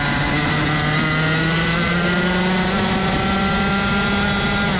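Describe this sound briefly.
Rotax 125 single-cylinder two-stroke kart engine running hard at high revs.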